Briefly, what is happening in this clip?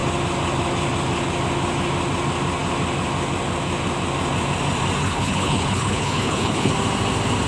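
Diesel-electric locomotive hauling a passenger train, running close by with a steady, loud engine drone and throb.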